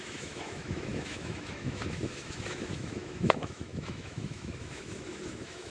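Crumbly lumps of charcoal being crushed by gloved hands on a hard floor: gritty crunching and crumbling with many small crackles, and one sharp crack about three seconds in.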